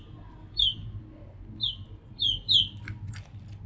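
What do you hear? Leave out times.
Small birds chirping: short high chirps, often in quick pairs or clusters, over a low steady rumble.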